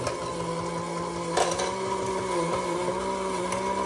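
The battery-driven mechanism of a 1950s W Toys Japan 'Fishing Bears' tin-litho savings bank running with a steady hum as the bear lifts his fishing rod, with a single click about one and a half seconds in.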